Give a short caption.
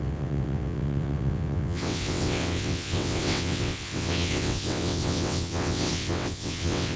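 Compressed-air siphon-feed spray gun hissing as it blasts solvent over automatic-transmission parts to clean them. It runs in long bursts with short breaks.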